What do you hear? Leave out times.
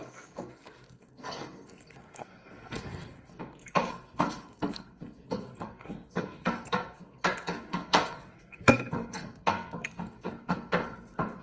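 Close-miked chewing of crispy teriyaki chicken.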